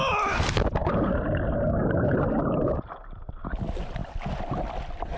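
A short yell as a man plunges into the water, then a splash about half a second in and a dense bubbling gurgle of water rushing round him while he is under, which stops suddenly about two and a half seconds in, followed by lighter splashing and sloshing as he comes back up.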